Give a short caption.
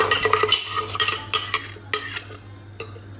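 Runny cake batter of blended eggs, oil and sugar pouring in a thin stream from a blender jar into a glass bowl, with scattered light clicks and knocks of kitchenware.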